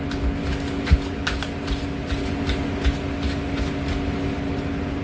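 A deck of reading cards being shuffled overhand by hand: a run of quick, irregular soft flicks and taps. A steady low machinery hum runs underneath.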